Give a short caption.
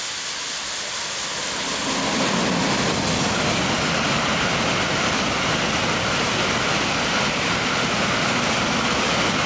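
A 700 series Shinkansen passing through the station at speed.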